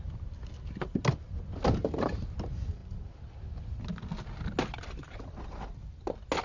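Basalt stones knocking together as they are handled and set into a dry-stone wall: several sharp clacks, loudest about one and a half and four and a half seconds in, over a low steady rumble.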